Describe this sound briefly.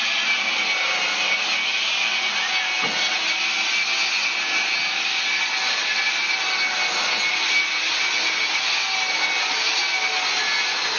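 Loud, steady machine whirring with a high whine over a hiss.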